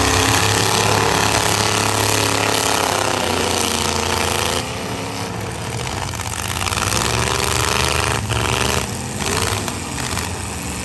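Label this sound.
truck engine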